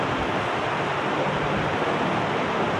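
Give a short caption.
Steady, even hiss of background noise with no distinct event in it.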